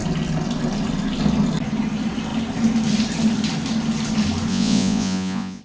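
Bathroom tap running into a bucket: a steady gush and splash of water with a steady low tone underneath. It cuts off suddenly near the end.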